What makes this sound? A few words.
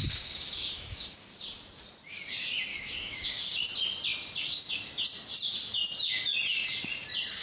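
bird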